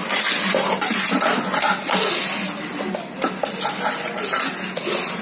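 Steel spoon scraping and clinking against a steel bowl while scooping thick pickle into a jar: a run of irregular light scrapes and clicks.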